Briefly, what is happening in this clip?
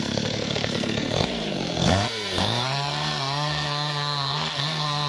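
New West 628 two-stroke chainsaw held at full throttle while cutting teak wood, its revs dipping and picking up again several times.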